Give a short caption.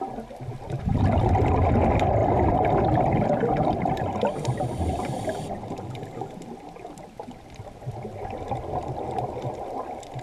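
A scuba diver's exhaled bubbles from the regulator, picked up underwater.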